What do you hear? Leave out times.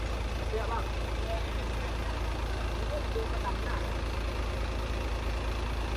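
Diesel engine of a heavy trailer truck idling steadily, a constant low rumble, with faint voices in the background.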